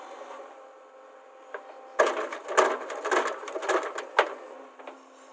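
JCB backhoe loader's rear bucket digging into a bank of soil: a burst of loud cracking and crunching lasting about two seconds, starting a little after one and a half seconds in, over the faint steady hum of the running machine.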